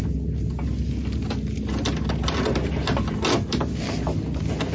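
A sailboat's sheet being hauled in and worked around a cockpit winch: irregular clicks and short rubbing and scraping sounds, most of them in the second half, over a steady low rush of wind and water.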